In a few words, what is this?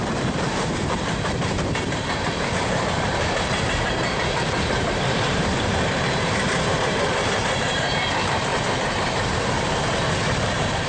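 train horn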